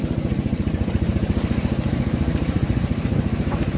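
A fishing boat's engine running steadily, a fast, even, low thudding.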